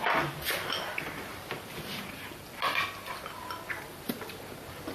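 Teaspoon clinking and scraping against a glass dessert bowl: a few light, scattered clicks.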